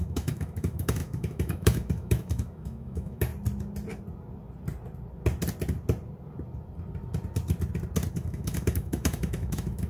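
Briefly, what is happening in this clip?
Typing on a slim white low-profile keyboard: quick runs of light key clicks with short pauses between them.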